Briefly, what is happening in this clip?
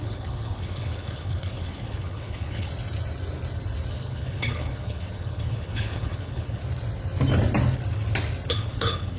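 Banana fritter batter deep-frying in a small stainless steel pot of hot oil, a steady sizzle.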